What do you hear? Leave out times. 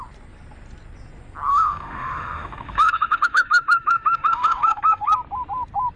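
Zebra doves (perkutut) cooing: runs of quick, rapidly repeated notes, one run after another, with two birds sometimes calling over each other.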